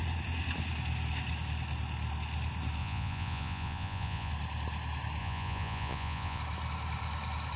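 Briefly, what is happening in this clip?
Diesel engine of farm machinery running steadily, a constant low hum.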